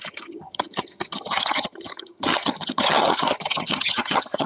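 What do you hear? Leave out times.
Foil trading-card pack wrapper crinkling as it is handled and torn open.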